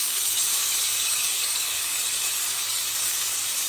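Sliced onions and ginger paste sizzling in hot oil in an aluminium kadai, a steady, even hiss.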